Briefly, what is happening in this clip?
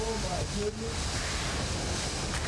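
Busy loading-area sound.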